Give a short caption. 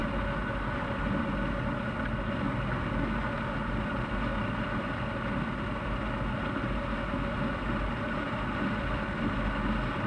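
Wind rushing over a camera mounted on a hang glider's wing in flight: a steady rush with a few faint constant whistling tones running through it.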